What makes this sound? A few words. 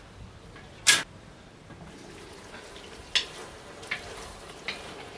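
cooking pot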